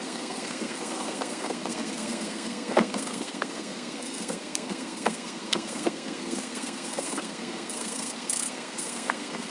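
A microfiber towel rubbing on a leather car seat, with scattered light clicks and knocks from handling, the sharpest about two and a half seconds in, over a steady low hum.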